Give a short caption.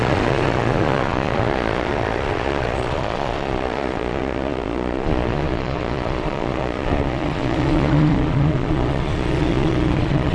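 City street traffic noise heard while riding an e-bike: a steady mix of car engines humming and tyre noise.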